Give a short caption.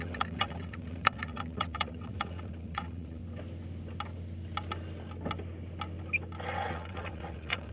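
A racing sailboat underway: a steady low rumble of wind and water on the boat and camera, with indistinct crew voices.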